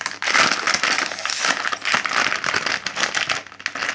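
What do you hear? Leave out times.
Crinkly plastic blind-bag collectible packet crackling and crinkling as it is handled and opened by hand.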